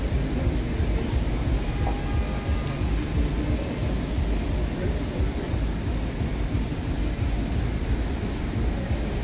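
Outdoor street ambience: a steady low rumble that fluctuates constantly, with a faint hiss above it.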